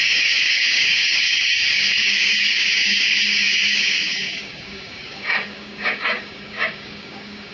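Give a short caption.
Sound decoder of a Bachmann DCC-sound Double Fairlie model locomotive, heard through the model's small speaker.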